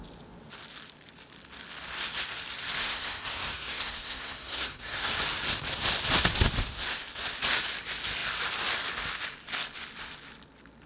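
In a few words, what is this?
plastic bag, whisk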